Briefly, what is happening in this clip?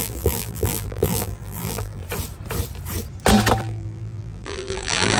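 Handheld butane blowtorch burning steadily as it singes a water snake's skin.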